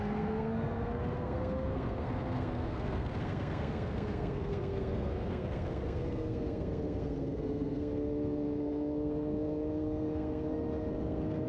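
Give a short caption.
BMW S1000RR sport bike's inline-four engine heard from on the bike at speed.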